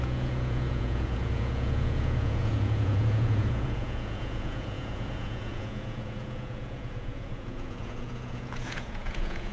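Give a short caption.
Mercedes-Benz Citaro C2 city bus idling.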